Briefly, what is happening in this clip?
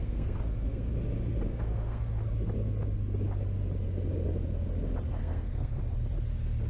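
Motorcycle engine running steadily under way, a loud low drone.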